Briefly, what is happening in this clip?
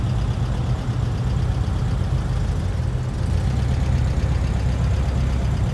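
A slow procession of classic and muscle cars passing one after another at low speed, their engines running steadily at low revs.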